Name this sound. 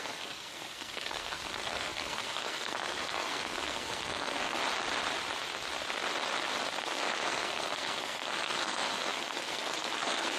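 rain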